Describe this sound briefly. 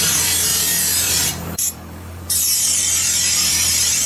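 Steel sword blade ground on a spinning grinding wheel.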